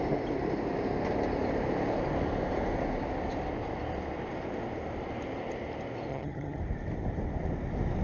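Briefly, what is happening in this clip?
Wind buffeting the microphone of a handlebar-mounted camera while cycling along a road.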